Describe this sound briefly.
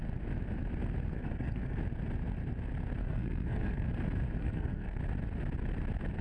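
Can-Am Commander 1000 side-by-side driving at speed, heard from the cab: a steady engine drone mixed with wind and tyre noise.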